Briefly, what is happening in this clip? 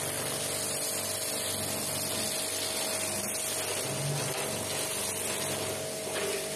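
High-pressure washer running steadily, its pump humming under the hiss of the water jet spraying the metal plates of a plate heat exchanger.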